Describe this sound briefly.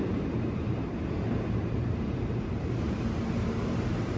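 New York City subway train running at the station platform: a steady low rumble and hum.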